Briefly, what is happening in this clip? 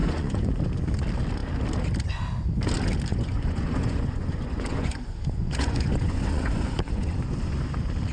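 Mountain bike descending a dirt forest trail: continuous wind rush over the microphone and the rumble and rattle of the tyres and bike over dirt and bumps, with occasional knocks.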